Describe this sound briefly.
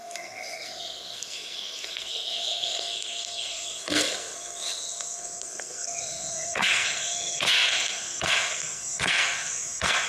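Sharp wooden knocks as a wooden stake is struck: a single blow.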